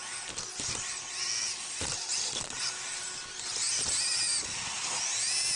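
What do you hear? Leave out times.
Xray XB2 2WD electric RC buggy, heard from on board: its 13.5-turn brushless motor whines up and down in pitch with the throttle over tyre rush, with several sharp knocks along the way.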